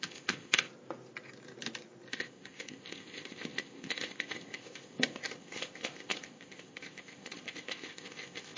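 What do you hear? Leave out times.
Irregular clicks and taps of hands pressing and working on a laptop's plastic bottom cover, plastic parts knocking and snapping together.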